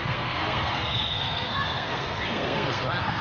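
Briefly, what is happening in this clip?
Steady din of a large hall with several volleyball courts: many overlapping voices from players and spectators, and volleyballs being hit and bouncing on the courts.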